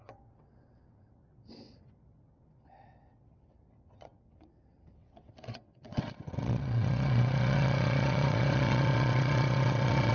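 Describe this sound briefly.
Predator 79cc single-cylinder OHV engine: a few faint clicks.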